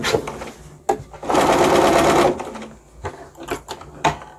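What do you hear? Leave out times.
Electric sewing machine stitching quilt pieces in stop-start bursts.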